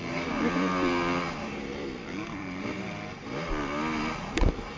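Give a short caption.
Honda CRF250R's single-cylinder four-stroke engine revving up and falling off again and again as the dirt bike is ridden hard around a motocross track, heard from an on-board camera. Several sharp knocks stand out along the way.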